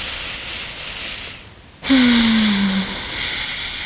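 A woman breathing out audibly, close to the microphone: a faint breathy exhale, then a soft voiced sigh about two seconds in that falls in pitch and lasts about a second before trailing off.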